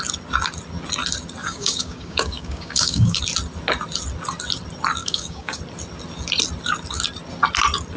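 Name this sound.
chewing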